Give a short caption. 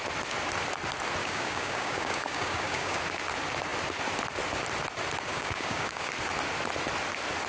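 Heavy rain falling steadily, a dense hiss full of sharp drop hits.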